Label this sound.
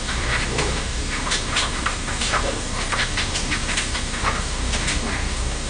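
pen writing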